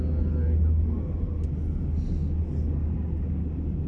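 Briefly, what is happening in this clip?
Steady low rumble of engine and road noise inside a moving Hyundai Accent's cabin.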